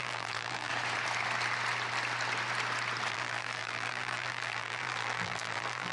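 Audience in a large hall applauding, a steady spread of clapping that holds at an even level, with a sharp click near the end.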